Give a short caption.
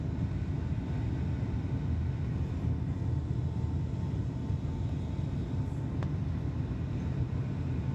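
Steady cabin noise of a jet airliner on final approach, heard from inside the cabin: a constant low rumble of engines and rushing air, with a faint steady tone above it.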